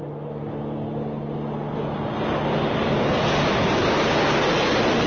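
Sukhoi Su-34 jet engines running at full power on its takeoff run with afterburners lit: a steady low hum at first, growing into a louder, broader rush of jet noise over the last few seconds as the aircraft passes.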